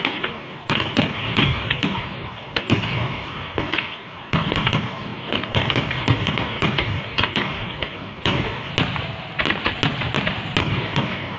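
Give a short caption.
A rapid, irregular barrage of aerial firework shells bursting.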